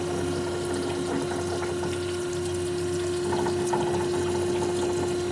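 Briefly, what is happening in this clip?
Gear-driven machine running, a steady hum under the splashing of lubricating oil streaming over its gears.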